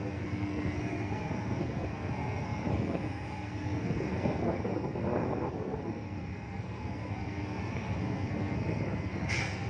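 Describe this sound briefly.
Steady low drone of ship engines and machinery, with constant hums and a higher tone that wavers up and down over and over.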